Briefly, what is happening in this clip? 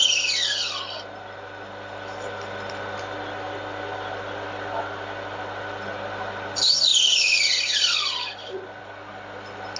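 Metal lathe running steadily as it turns a brass bar, a constant hum with several fixed tones.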